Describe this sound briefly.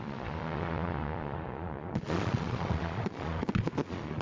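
Fireworks display.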